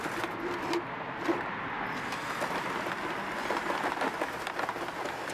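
Cordless drill spinning a drum toilet-snake cable with a zip-tie brush inside a metal dryer vent pipe: a steady whir with rattling and scraping clicks as the brush works loose the lint.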